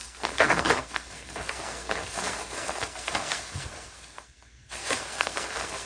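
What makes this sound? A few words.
jacket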